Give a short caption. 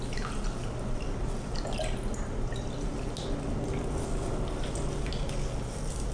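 Whey running from a cloth bag of strained yogurt into a glass jug.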